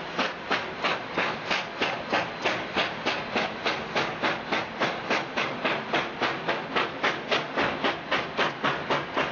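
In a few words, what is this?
steam locomotive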